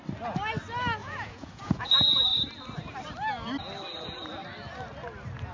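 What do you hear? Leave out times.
Voices shouting and talking from the sidelines of a football game, with short, shrill whistle blasts.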